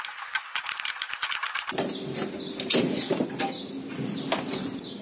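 Rapid crackling clicks of hot solder and flux under a soldering iron tip as the horizontal output transistor is desoldered from the circuit board, stopping about two seconds in. A single sharp click follows a little before the three-second mark, and faint bird chirps come in the second half.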